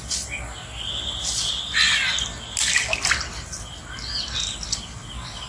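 A crow cawing faintly in the background. About two and a half seconds in there is a brief sharp splash, followed by a few smaller ones, as a hooked catfish thrashes at the water's surface.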